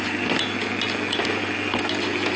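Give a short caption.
Scattered light clicks and taps of small plastic toy figurines being handled and set on a table, over a steady low electrical hum.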